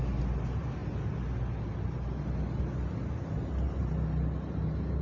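A steady low motor rumble with no distinct events.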